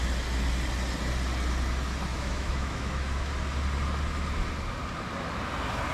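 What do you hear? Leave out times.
Street ambience of road traffic: cars and a van passing with a low engine rumble.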